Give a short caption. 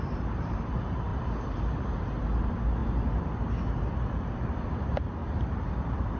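Steady low rumbling noise.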